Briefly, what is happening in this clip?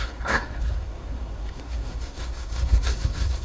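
Soy-glazed lotus root slices bubbling hard in a stainless steel frying pan.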